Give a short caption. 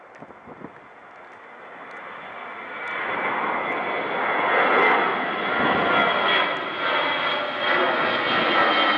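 Twin-engine jet airliner climbing out after takeoff.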